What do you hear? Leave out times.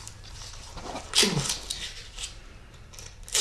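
A suppository inserter's strap being fastened around a hand: a series of short scratchy rips and rustles.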